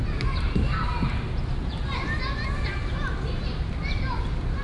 in the Park, Traffic sound, sound of birds, Child
10 April 2017, ~16:00